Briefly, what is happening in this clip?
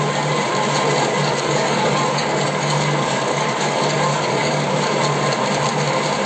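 Metal lathe running steadily with a low hum, spinning a hydraulic cylinder shaft as its damaged threaded end is turned down to size.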